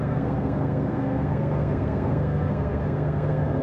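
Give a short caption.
Diesel engine of a JR KiHa 75 railcar, heard from inside the car.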